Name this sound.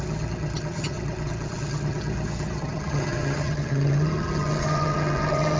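tractor engine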